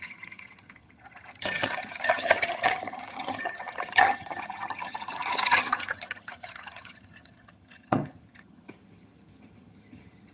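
Water poured over ice into a tall drinking glass, ice cubes clinking and rattling against the glass as it fills. Near the end, a single low thump.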